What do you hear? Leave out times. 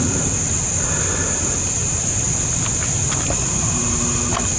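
Steady high-pitched chorus of insects.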